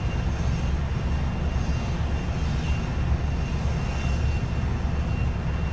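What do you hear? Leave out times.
Aircraft engines running steadily as the plane taxis: a heavy low rumble with a faint steady high whine over it.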